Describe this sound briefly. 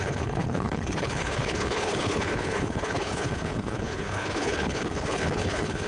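Helicopter cabin noise in flight: the rotor and engine running steadily under rushing air, with a thin steady whine above it.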